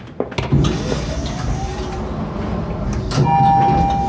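Elevator car running with a low steady rumble, then a chime ringing near the end as it arrives at the floor.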